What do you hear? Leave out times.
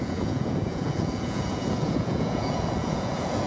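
Freightliner Class 66 diesel locomotive.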